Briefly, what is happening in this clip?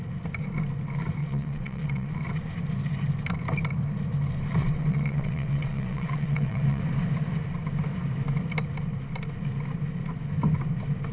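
Rushing airflow buffeting a hang glider–mounted camera in flight: a steady low rumble.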